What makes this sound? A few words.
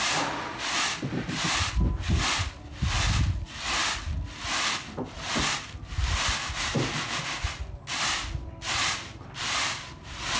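winnowing tray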